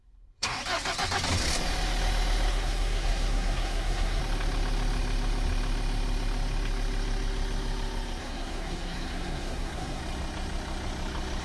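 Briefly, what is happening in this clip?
Volvo Penta inboard marine engine starting from cold.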